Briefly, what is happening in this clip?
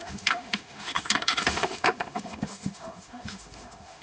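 Small plastic toy figures and pieces being handled and set down, making a string of sharp clicks and knocks, with faint voice sounds among them.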